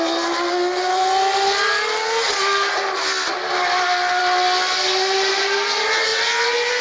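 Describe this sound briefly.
Formula 1 car engine at high revs on track: its high-pitched note climbs and drops suddenly at each upshift, several times.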